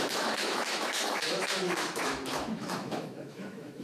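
Applause from a small audience, dense at first and thinning out to a few last claps about three seconds in, with faint voices underneath.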